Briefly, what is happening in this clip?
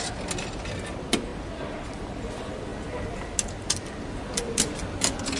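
Railway station ambience.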